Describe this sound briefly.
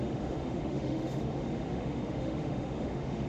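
Steady low outdoor rumble.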